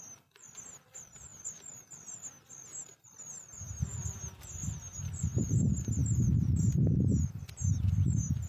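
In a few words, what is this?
nestling birds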